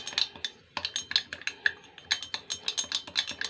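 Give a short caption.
A long spoon stirring in a glass mug, clinking rapidly against the glass as a spoonful of coffee dissolves in a little hot water.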